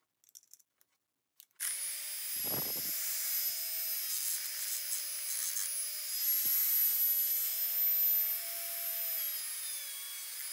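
Handheld rotary tool running at high speed on rusted steel needle-nose pliers: a steady high-pitched whine over a hiss, with a low knock about a second after it starts. It cuts off suddenly near the end.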